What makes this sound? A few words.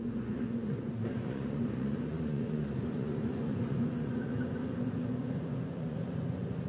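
engine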